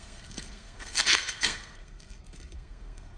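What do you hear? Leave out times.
Metal tools and wheel hardware clinking and clattering intermittently as a snowblower wheel is taken off its axle and a new one fitted, with two short runs of rapid clicking from a socket ratchet.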